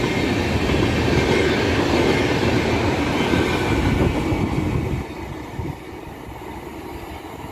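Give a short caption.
An express train of LHB passenger coaches passing close at speed: a loud rumble with wheels clattering on the rails.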